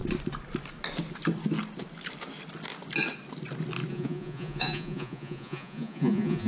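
Metal spoons clinking and scraping against ceramic plates and bowls during a meal, a sharp clink every second or so, the loudest about three and five seconds in, with chewing and the sipping of soup from a spoon.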